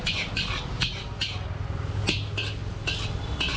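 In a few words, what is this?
wok spatula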